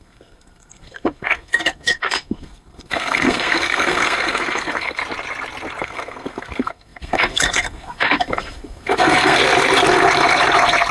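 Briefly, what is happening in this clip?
Water being poured from a container in two spells.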